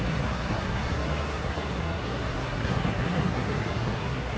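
Steady motorway traffic noise with a low rumble, swelling slightly about three seconds in.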